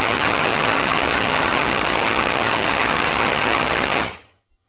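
Heavy rain falling steadily onto grass and lake water, a dense even hiss. It fades out to silence a little over four seconds in.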